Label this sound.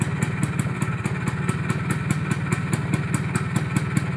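scooter engine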